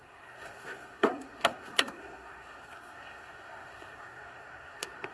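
Sharp clicks and clacks of spring-loaded jump-starter clamps being clipped onto a lawn tractor battery's terminals: three clicks close together a second or two in, and one more near the end, over a faint steady hiss.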